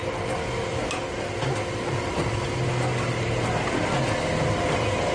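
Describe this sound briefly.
Steady mechanical hum with a few short, light clinks of a steel ladle against a large steel pot of nihari as it is served.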